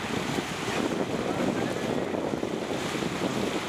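Wind buffeting the microphone on a moving boat: a loud, steady, choppy rumble, with boat and water noise blended underneath.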